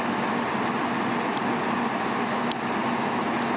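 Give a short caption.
Fire engine's diesel engine running steadily while it pumps water into charged hose lines, a constant loud drone with a steady hum under it.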